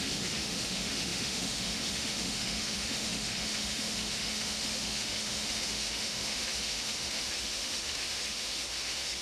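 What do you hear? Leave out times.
Water from a small decorative waterfall pouring and splashing steadily into its rock pool.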